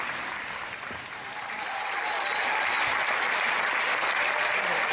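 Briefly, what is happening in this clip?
Audience applauding at length.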